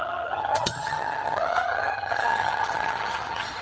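A man's voice over an arena's public-address system, echoing, with a single sharp thud about a second in.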